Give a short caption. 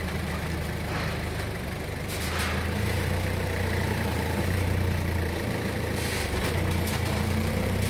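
Komatsu forklift's engine running steadily at low revs, with a few sharp knocks along the way.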